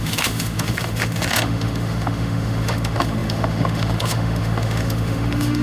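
Scattered light clicks and taps of the plastic toy remote-control semi truck's trailer being handled by hand, over a steady low hum.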